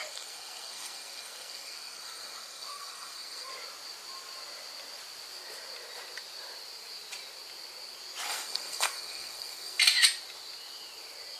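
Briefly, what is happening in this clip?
Insects chirping steadily at a high pitch. A few faint clicks sound.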